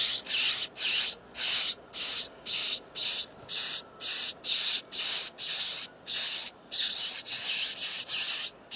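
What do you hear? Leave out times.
Nestlings in a nest box screaming for food.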